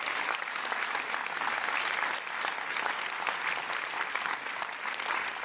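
Cinema audience applauding: dense, steady clapping from many hands.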